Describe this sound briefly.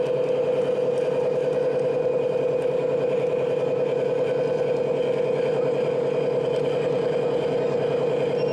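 Large-scale radio-controlled Caterpillar tracked excavator running close by: a loud, steady engine-like drone that holds at one pitch throughout.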